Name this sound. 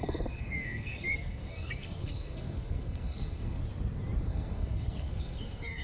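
sound effect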